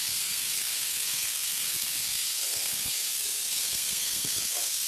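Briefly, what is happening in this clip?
Compressed-air gravity-feed spray gun hissing steadily as it sprays paint.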